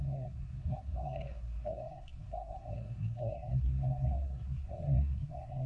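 A bird giving a series of about ten short, low calls, each rising then falling, about two a second, over a steady low hum.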